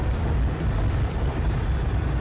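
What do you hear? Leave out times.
Dump truck's diesel engine running, a loud steady low rumble.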